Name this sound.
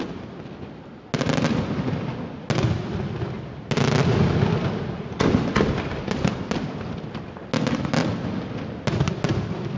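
fireworks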